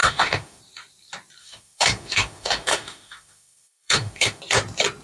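Tarot cards being shuffled and handled, giving three short bursts of sharp clicks and snaps a second or two apart.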